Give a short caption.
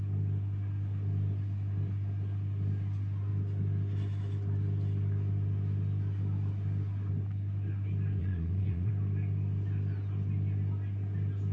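Low, steady hum of a reef aquarium's pump, picked up close to the tank glass.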